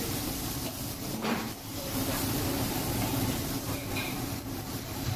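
Diced bell peppers and mushrooms sizzling in butter and garlic in a hot pan, over a loud steady low rumble, with a few short knocks.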